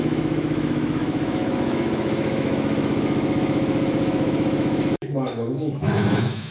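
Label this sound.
paint sprayer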